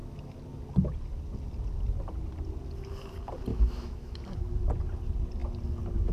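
Wind on the microphone and water against a bass boat's hull, with a faint steady hum. Scattered knocks on the boat deck, a sharp one about half a second in, while an angler fights a fish at the bow.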